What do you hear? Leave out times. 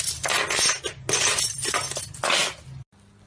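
Rapid, irregular clattering clicks and clinks from a caique parrot scrabbling and playing on a hard wooden floor.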